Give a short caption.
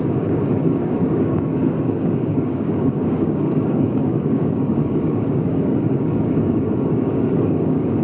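Steady road and engine noise inside a moving car's cabin.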